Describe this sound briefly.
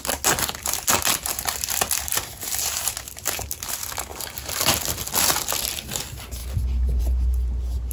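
Paper and cardboard packaging of an Apple AirPods box tearing and rustling as the box is unsealed and opened, with cardboard inserts scraping and sliding out of the tray. Scattered sharp clicks and taps, and a few dull bumps, come from handling the box.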